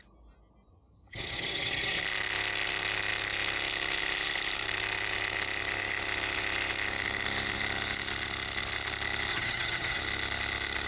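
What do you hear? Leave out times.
Glass-syringe free-piston Stirling engine running steadily, its rubber-band-sprung power piston oscillating with a steady low hum and rapid fine chatter, while the flame burner under the hot end gives a steady high-pitched note.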